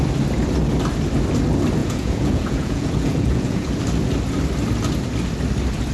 Soundscapes > Nature
STORM-Samsung Galaxy Smartphone, CU Heavy Rain, Loud Thunder Rumbles, Overlapped Nicholas Judy TDC
Heavy rain overlapping loud thunder rumbles.
loud, heavy, Phone-recording, rain, rumble, thunder, overlap